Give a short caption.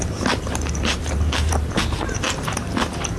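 Close-miked chewing of a Vietnamese fresh spring roll, with crisp lettuce inside the rice paper, giving a steady run of wet, crunchy clicks.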